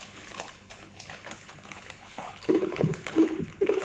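Crunchy cassava chips being chewed, with a thin plastic bag crinkling as a hand moves in it: a string of short, irregular crunches and crackles that grow louder and closer together in the second half.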